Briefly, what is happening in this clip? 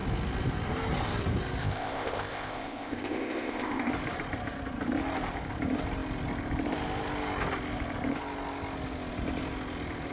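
A GasGas 250 EC enduro motorcycle's two-stroke engine, heard from the rider's helmet, revving up and dropping back again and again as the throttle is opened and closed, riding at low speed.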